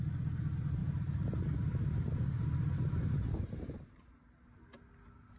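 BMW 745's V8 engine running, back to life after a no-start caused by a water-damaged parking brake sensor. The engine sound drops away suddenly about three and a half seconds in.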